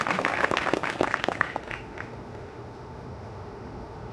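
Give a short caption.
Audience applauding.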